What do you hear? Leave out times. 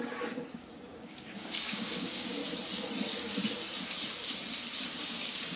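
Liquid splashing into a kitchen sink.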